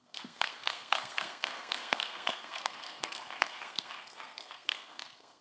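Audience applauding: many people's hand claps that start about half a second in and die away near the end.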